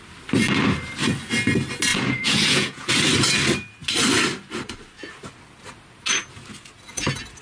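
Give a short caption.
Square steel tubing handled on a wooden workbench: irregular clinks and knocks as pieces are set down, with stretches of scraping as they slide across the bench.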